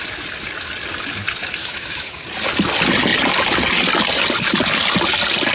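Water trickling steadily from a spout. About two and a half seconds in it gets louder as it splashes into a metal pot and hands slosh and rub raw cow-head pieces in the water, with many short splashes.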